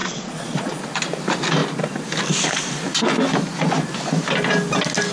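Plastic front bumper cover of a Nissan R33 Skyline being handled and pushed into place on the car's nose: a run of clicks, knocks and short plastic creaks, starting about a second in.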